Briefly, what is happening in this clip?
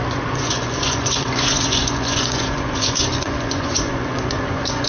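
A clear plastic toy ball rattling and clicking irregularly as a dachshund puppy noses it across the carpet, over a steady low hum.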